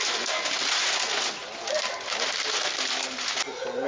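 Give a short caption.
Plastic sacks of pet food rustling and crackling as they are handled and dropped.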